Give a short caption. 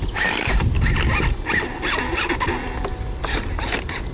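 Axial RR10 Bomber RC rock crawler with a Tekin brushless motor crawling over a pile of logs: a mechanical whir of motor and gears, with clicks and knocks as the tyres and chassis bump the wood.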